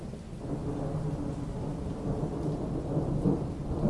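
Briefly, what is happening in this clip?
Long rolling rumble of thunder over rain falling on a pool's surface.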